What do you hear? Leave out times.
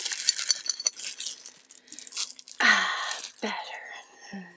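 Close-miked mouth sounds.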